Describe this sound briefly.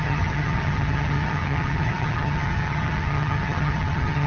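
Powder coating booth equipment and electrostatic powder gun running while spraying enamel powder.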